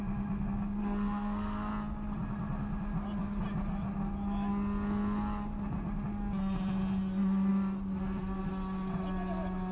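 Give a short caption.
Car engine droning steadily at motorway cruising speed, heard from inside the cabin over continuous road noise. Its pitch drifts only slightly.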